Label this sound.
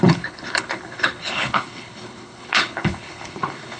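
desoldering gun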